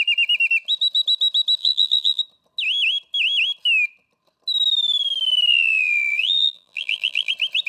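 Reuge singing bird box's mechanical bird singing as the clock's alarm. It whistles quick trills and swooping chirps, with a long note falling in pitch just past the middle and a few brief pauses.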